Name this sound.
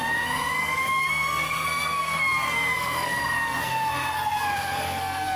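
siren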